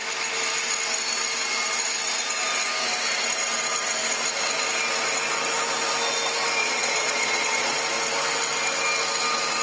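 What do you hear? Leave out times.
Angle grinder with an abrasive cut-off disc running steadily under load, cutting through steel plate to form sprocket teeth.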